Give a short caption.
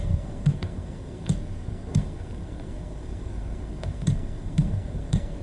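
Computer mouse and keyboard clicks while editing: about fourteen sharp, irregularly spaced clicks, some in quick pairs, with short pauses between groups.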